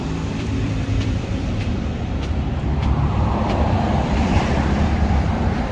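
Street traffic with a steady low rumble; a passing vehicle grows louder and peaks about three and a half to four and a half seconds in, then fades.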